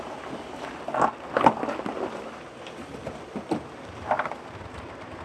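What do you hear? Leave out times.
Vehicles moving on a slushy street.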